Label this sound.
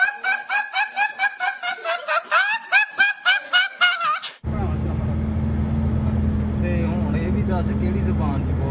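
laughter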